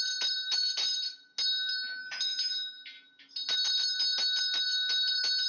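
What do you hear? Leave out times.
A puja bell rung rapidly and without letup, as for the lamp offering (arati), its bright ringing tones held over a quick run of strokes.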